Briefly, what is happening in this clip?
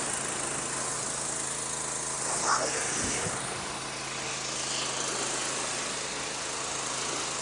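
Pressure washer running steadily with its water jet spraying in a constant hiss.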